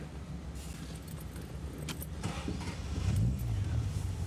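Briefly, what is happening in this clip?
Car engines running at low speed as cars pull past, with light clicks and rattles.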